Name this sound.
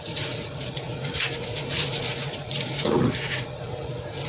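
heat gun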